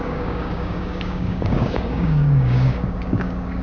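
Infiniti Q50's 3.0-litre twin-turbo V6 idling after a remote start, a steady low hum heard from inside the cabin.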